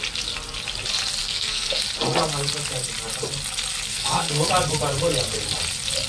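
Food frying in a pan: a steady sizzle with fine crackles. A voice is heard briefly twice.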